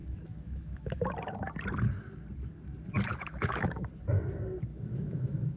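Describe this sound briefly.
Water sloshing and gurgling around a camera near the surface, in several short loud bursts over a steady low rumble.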